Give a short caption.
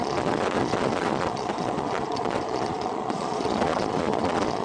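Car driving along a rough, patched road: steady tyre and road noise with wind buffeting the microphone, broken by irregular short knocks and gusts.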